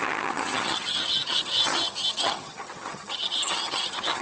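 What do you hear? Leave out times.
Insects chirping: high-pitched chirps repeated in quick runs that come and go, with a few short clatters over them.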